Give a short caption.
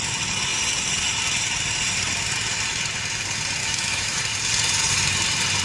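Diesel engine of a JCB 3DX backhoe loader running as it works in a quarry, with a steady hiss over the engine sound.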